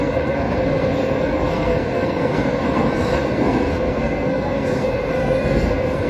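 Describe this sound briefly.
Metro train running at speed through a tunnel, heard from inside the carriage: a loud, steady rumble of wheels on rails with a humming tone held underneath.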